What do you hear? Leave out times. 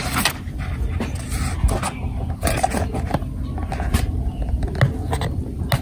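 Hands handling and opening a small retail box for a Mcdodo Lightning-to-audio adapter: rustling and scraping of the box and bag, with a string of sharp clicks and taps.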